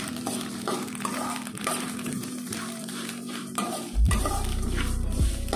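Metal spoon scraping and stirring parboiled rice as it dry-roasts in a steel pan without oil, in repeated short strokes, with the grains crackling and popping ("tappu tippu") as they puff.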